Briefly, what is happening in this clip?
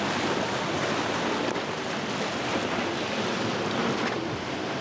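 Rough water and breaking waves with wind buffeting the microphone, and motorboats running through the chop.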